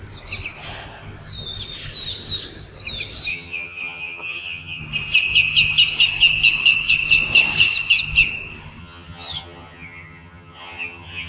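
Baby chicks and ducklings peeping: scattered high peeps, then about halfway through a fast run of loud peeps, about four a second, for some three seconds before they go back to softer, scattered peeps.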